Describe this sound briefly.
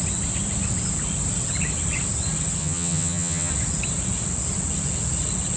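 Insects shrilling in a steady high-pitched drone that holds one pitch throughout, with a low steady rumble underneath.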